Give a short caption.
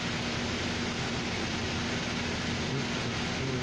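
Cabin noise inside a New Flyer D40LFR diesel transit bus: the engine and ventilation give a steady, even drone with a constant low hum.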